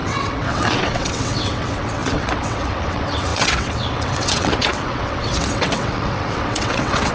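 Thin Bible pages being leafed through by hand: several brief paper flicks and rustles scattered over a low, steady background.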